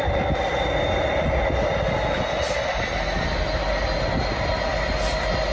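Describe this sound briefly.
Diesel locomotive in Direct Rail Services livery running with a steady engine drone and low rumble, a few faint clicks over it.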